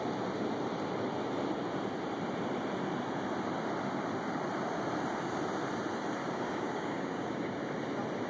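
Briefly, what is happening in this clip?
Ocean surf breaking and washing over a rocky tidepool shelf, a steady, unbroken rush of water.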